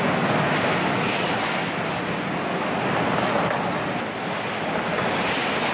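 Automatic bottle washing and filling line running: a steady, loud rush of noise from its high-pressure (80 bar) bottle-washing system and machinery, with a few short, faint higher hisses.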